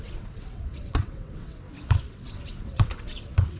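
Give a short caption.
A volleyball rally.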